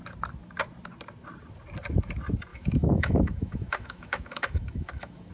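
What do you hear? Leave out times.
Light clicks, taps and rattles of a small plastic toy crate and a diecast model rear-loader garbage truck handled by hand as the crate is tipped into the hopper, with a few short rustling scrapes of paper scraps going in.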